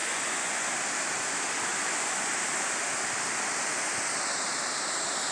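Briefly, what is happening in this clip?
Water cascading from a large fountain over a wall in a wide sheet and splashing into a shallow pool below: a steady, unbroken rush of falling water.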